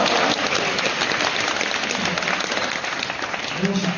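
Theatre audience applauding, many hands clapping together, slowly easing off toward the end.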